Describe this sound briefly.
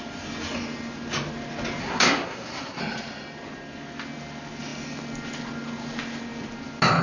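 A ceramic baking dish is lifted out of a wall oven and set down on a kitchen countertop.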